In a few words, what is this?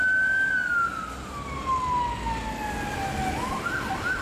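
fire engine siren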